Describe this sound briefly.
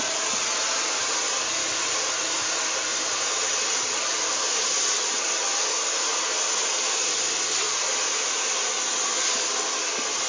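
Handheld hair dryer running steadily, blowing air as it dries a person's hair.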